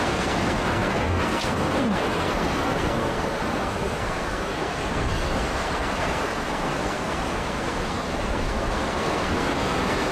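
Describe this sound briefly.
Sea surging and washing over rocks at the water's edge, with wind buffeting the microphone.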